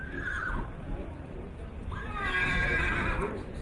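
A horse whinnying: a short call with a falling pitch just after the start, then a longer, louder whinny about two seconds in.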